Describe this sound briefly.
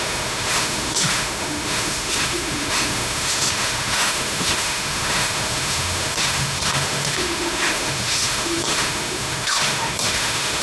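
Chicken pieces frying with curry powder in a metal wok, sizzling steadily while a metal ladle stirs them, scraping and clinking against the pan at irregular moments.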